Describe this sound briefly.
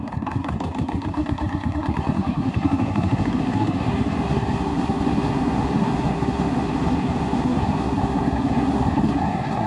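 Diesel tractor engines working hard under load.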